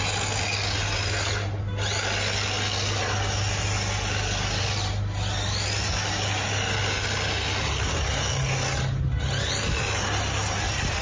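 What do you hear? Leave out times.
Small electric motor and drivetrain of an LD1908 RC drift car whining in bursts as the throttle is worked, its pitch rising and falling as the car slides through turns.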